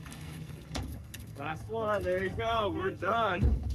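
Excited whooping and yelling from anglers as a coho salmon is netted, over the steady low hum of an outboard motor running at idle, with heavy low thumps near the end.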